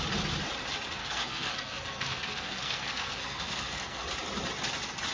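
Shopping cart being pushed along a store floor, its wheels and wire basket giving a steady rolling rattle.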